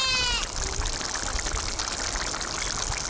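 A goat bleating twice, a short call just after the start and another at the end, over a steady hiss.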